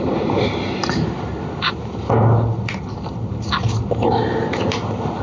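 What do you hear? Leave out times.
Roll of brown gummed paper tape being unrolled and handled over a wooden board: scattered rustles, rips and knocks.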